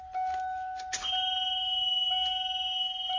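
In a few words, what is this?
diesel engine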